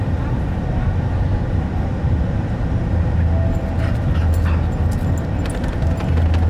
Cra., Medellín, Belén, Medellín, Antioquia, Colombia - Parque Perros
Se escuchan murmullos de personas, hay diferentes sonidos de perros, a lo lejos y de cerca, se escuchan tambien cadenas y el trotar de los animales, también se escucha el ruido de un motor y del aire. Se siente tambien una música a lo lejos. Tambien se escucha un avión a lo lejos.
Valle de Aburrá, Antioquia, Colombia, 1 September 2022, ~17:00